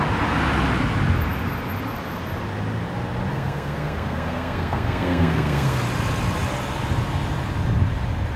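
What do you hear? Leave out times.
Road traffic: a car idles close by with a steady low engine hum and later pulls away.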